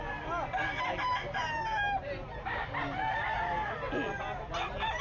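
Many gamefowl roosters crowing over one another, with some clucking mixed in.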